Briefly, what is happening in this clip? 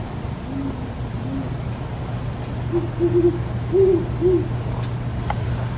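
Night ambience: an owl hooting in several short, low series of notes, over a steady high insect trill and a steady low hum.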